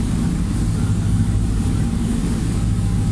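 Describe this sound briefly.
A passenger ferry's engines running, heard on deck as a loud, steady low hum with an even hiss over it.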